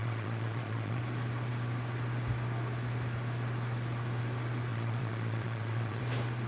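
Ceiling fan running: a steady low hum with an even hiss, with a couple of faint clicks near the end.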